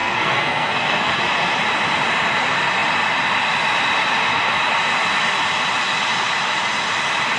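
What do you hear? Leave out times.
F-22 Raptor's twin Pratt & Whitney F119 turbofan engines idling: a steady rush of jet noise with a high-pitched whine over it.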